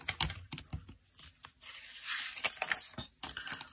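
Paper planner inserts being slid onto the metal rings of a ring-bound planner and pressed flat by hand: a run of light clicks and taps, with a short swish of sliding paper about two seconds in.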